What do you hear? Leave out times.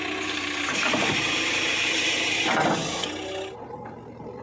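JCB 3DX backhoe loader's diesel engine being started on the key.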